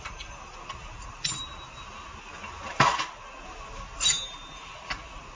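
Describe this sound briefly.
A few separate sharp knocks and clinks over a steady low background hum.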